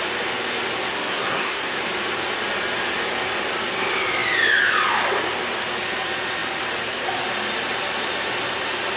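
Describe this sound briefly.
Milltronics HMC70 CNC horizontal boring mill running under power, a steady rushing machine noise.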